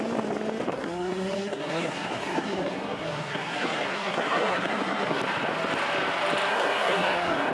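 Citroën C4 WRC rally car's turbocharged four-cylinder engine pulling away under power, its pitch holding and then shifting in steps as it changes gear.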